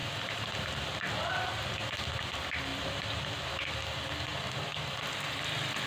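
Shredded-potato lacha pakoras deep-frying in hot ghee: a steady sizzle with sharp pops and crackles scattered through it.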